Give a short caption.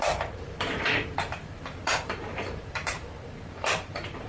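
Hands working gear at the bench.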